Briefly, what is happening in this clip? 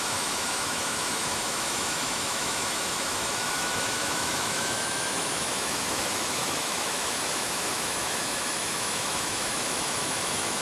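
Small turbine jet engine running.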